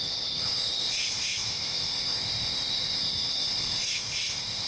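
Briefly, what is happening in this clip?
Night-time chorus of crickets and other insects.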